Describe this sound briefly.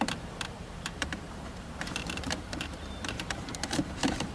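Plastic center-console trim around a 2016 Ford Fusion's gear shifter being pried and worked by hand to free its retaining clips: many small irregular clicks and creaks, with a few sharper knocks.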